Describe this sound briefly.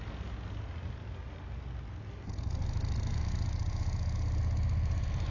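Harley-Davidson Electra Glide's 1700 cc-class V-twin running with a steady, thumping low exhaust note.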